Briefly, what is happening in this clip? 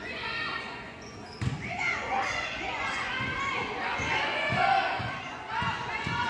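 A basketball being dribbled and bouncing on a gym floor, with short knocks scattered through, under the overlapping voices of players and spectators in the hall.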